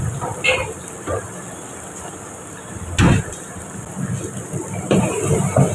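Chicken pieces cooking in their juices in a nonstick karahi, a faint steady sizzle, broken by a few short knocks, the loudest about halfway through. Near the end a wooden spatula knocks against the pan as stirring begins.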